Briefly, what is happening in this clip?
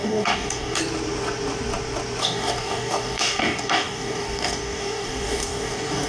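Irregular small clicks and taps of hands and small parts being handled inside an opened SLE 5000 infant ventilator as a circuit board is freed from its mountings, over a steady faint hum.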